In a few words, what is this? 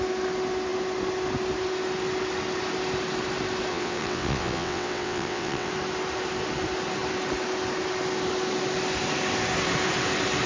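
car engine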